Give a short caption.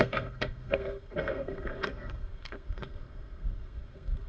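Wooden toy engines clicking and knocking against each other as they are handled and moved around.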